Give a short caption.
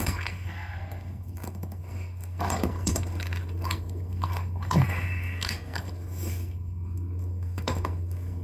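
Large plastic zip ties being worked loose from a steel-chained tire with snips and pliers: a string of sharp clicks and scrapes as the tool catches and releases the ties. A steady low hum sits underneath.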